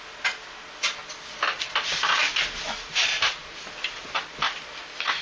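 Scattered light clicks and brief rustling scuffs, about ten short sounds at uneven intervals: handling noise as things are moved about by hand.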